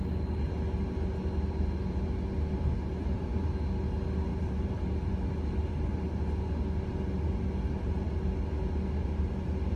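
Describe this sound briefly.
Airliner cabin noise while taxiing: the jet engines running steadily at taxi power, a deep rumble under a steady whine.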